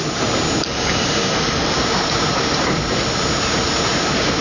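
New York City subway train running at speed on elevated track, heard from inside the front car: a steady rumble of wheels on rail, with a few sharp clicks from the wheels over the track in the first second.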